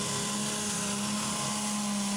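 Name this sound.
tractor engine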